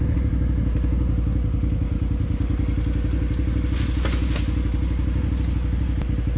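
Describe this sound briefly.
KTM 990 Adventure S's V-twin engine running steadily under way.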